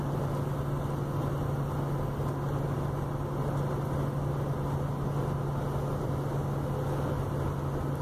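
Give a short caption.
Steady engine and road drone inside a vehicle's cab while driving along a highway, with a constant low hum beneath it.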